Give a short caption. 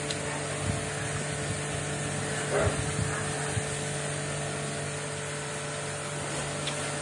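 Golden retriever puppies making a few brief, scattered sounds over a steady electrical hum.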